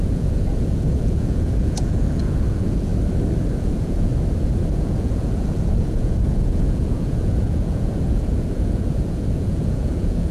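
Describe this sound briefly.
Low, steady rumble of wind buffeting an action camera's microphone.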